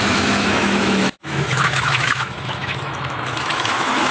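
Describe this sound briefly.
Water sloshing and pouring in a tyre-testing water tub being cleaned, a hand swishing the water and a stream splashing onto the soapy surface.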